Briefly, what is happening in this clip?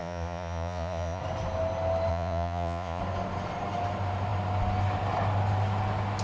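Tobu 50000-series electric train heard from inside the passenger car, accelerating. Its inverter and traction-motor whine rises steadily in pitch over a low running hum, and it grows louder as speed builds.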